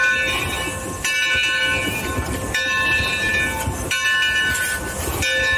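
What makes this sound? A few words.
locomotive bell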